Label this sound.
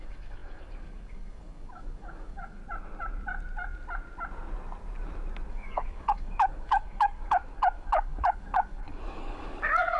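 turkey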